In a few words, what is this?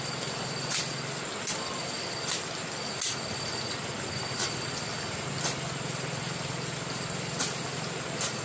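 insect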